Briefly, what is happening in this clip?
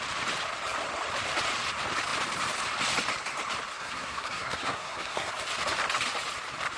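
Express train coaches running at speed, heard from the open coach door: a steady rush of wind and wheel-on-rail noise with irregular clacks from the wheels over the track.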